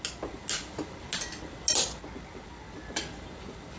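Cutlery clinking against a ceramic plate: about five sharp, separate clinks spread over three seconds, the loudest about two seconds in.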